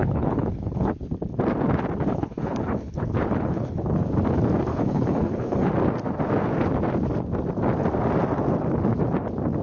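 Strong gusty wind buffeting the microphone in an Arctic blizzard: a loud, uneven rushing that rises and falls, with a few brief lulls.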